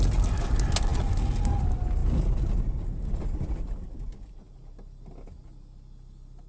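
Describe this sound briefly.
Road noise inside a car.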